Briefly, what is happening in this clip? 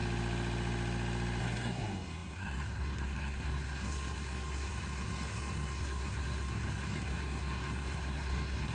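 2003 JCB 210S backhoe loader's diesel engine running.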